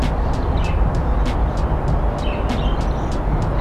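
Steady low outdoor rumble with a run of short, sharp high ticks, several a second, and a few faint bird chirps.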